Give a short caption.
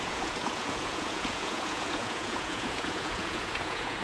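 Small muddy woodland creek running.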